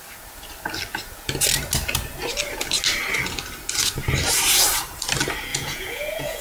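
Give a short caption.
A sheet of paper being folded and creased by hand on a wooden table: scattered rustles, scrapes and taps.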